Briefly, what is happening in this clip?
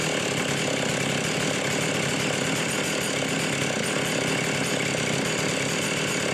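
Stihl 046 Magnum chainsaw's two-stroke engine running steadily at high speed.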